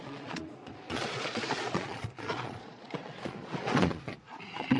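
Cardboard box and packing rustling and scraping, with several sharp knocks, as a boxed solar fence charger is lifted out of its carton.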